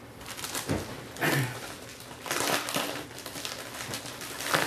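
Plastic mailer bag crinkling and rustling in irregular bursts as it is handled and pulled open by hand, the crinkling growing denser about halfway through. A soft low thump about a second in.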